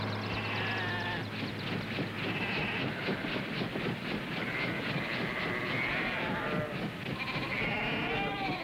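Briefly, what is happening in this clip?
Bell 47 helicopter's engine and rotor running steadily.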